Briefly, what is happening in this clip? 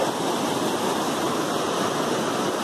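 Steady rushing of river water pouring over a concrete weir and churning white below it.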